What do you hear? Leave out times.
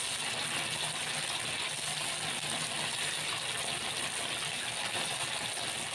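Chicken pieces in gravy simmering in a frying pan over a gas flame: a steady bubbling sizzle with fine crackles and pops.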